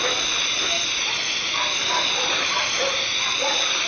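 Gas torch flame hissing steadily with a slight waver while it heats a soldering copper, which has reached a dark cobalt-blue heat, nearly hot enough to solder.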